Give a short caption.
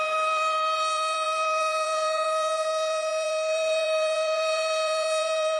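Civil defence siren sounding one steady, unwavering tone: the commemorative siren that marks the 09:05 moment of silence.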